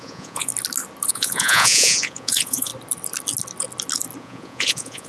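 Gum chewed close to the microphone: a run of wet, smacking clicks of lips, tongue and gum. About two seconds in there is a short breathy hiss.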